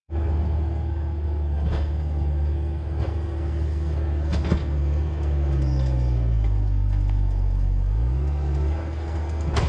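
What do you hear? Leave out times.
Gasoline chainsaw running.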